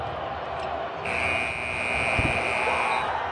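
Basketball arena's game-ending buzzer sounding one steady tone for about two seconds, the buzzer going as the winning shot is taken. It sounds over a din of court noise and voices, with a low thump about halfway through.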